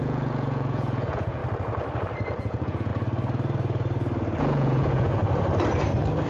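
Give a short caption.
Honda Supra motorcycle's small single-cylinder four-stroke engine running as it is ridden slowly.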